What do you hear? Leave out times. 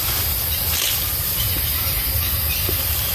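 Forest ambience.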